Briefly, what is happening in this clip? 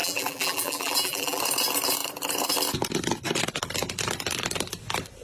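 Bitter melon and corn kernels sizzling and being stirred in a steel wok.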